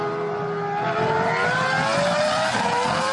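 Formula One car engine at high revs, accelerating through a corner, its note rising steadily in pitch as the car passes and pulls away.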